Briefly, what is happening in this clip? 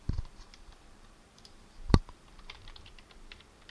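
Typing on a computer keyboard: scattered key clicks at an uneven pace.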